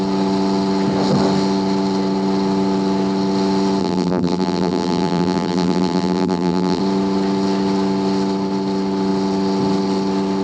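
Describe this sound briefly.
A steady drone of several held tones at once, even in level throughout. A few faint clicks sound over it.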